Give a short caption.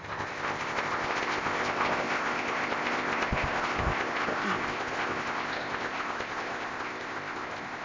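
Large audience applauding.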